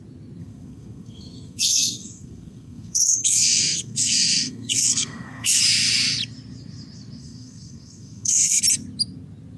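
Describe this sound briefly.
Blue-crowned hanging parrot (serindit) calling with sharp, high-pitched calls.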